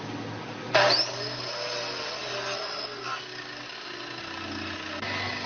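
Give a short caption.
Workshop woodworking machinery, such as a jointer-planer, running with a steady hum that changes abruptly several times.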